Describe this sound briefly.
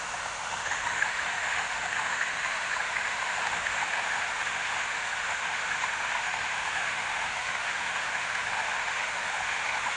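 Fast-flowing mountain water rushing down a narrow natural rock chute and splashing into a pool below.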